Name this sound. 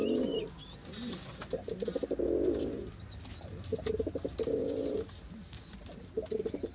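pigeon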